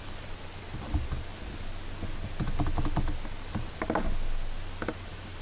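A scattered handful of clicks and taps on a computer keyboard and mouse, with one louder clack about three and a half seconds in.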